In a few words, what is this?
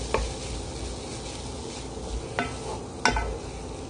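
frying rice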